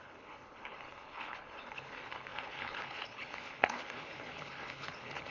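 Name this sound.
bicycle tyres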